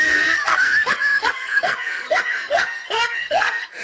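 A loud, high-pitched human vocal outburst, a wail or laugh, breaking into rapid rhythmic pulses about three a second and cutting off near the end.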